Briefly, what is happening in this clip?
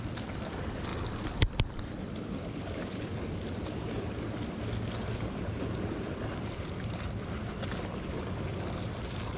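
Steady wind noise on the microphone over choppy water lapping.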